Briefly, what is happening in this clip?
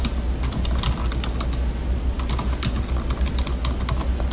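Typing on a computer keyboard: a run of irregular keystroke clicks, over a low steady hum.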